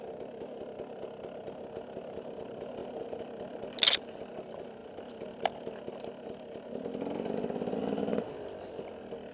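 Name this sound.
motorcycle engine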